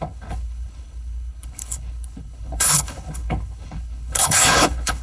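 Plastic wiring-harness connectors and clips being unclipped and handled by hand: a few light clicks, a sharp snap about two and a half seconds in, then a brief scraping rub near the end.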